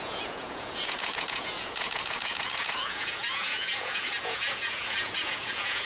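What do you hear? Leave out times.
Calls of a mixed flock of coastal seabirds over a steady wash of surf.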